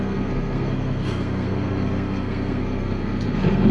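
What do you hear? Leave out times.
Garbage truck engine running steadily, heard from inside the cab.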